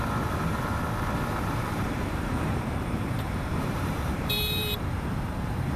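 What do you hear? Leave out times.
Motorcycle riding on a highway, engine and road rumble steady throughout.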